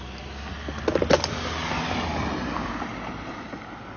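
A road vehicle passing by: a low rumble with tyre noise that swells about two seconds in and fades again. There are a few sharp clicks about a second in.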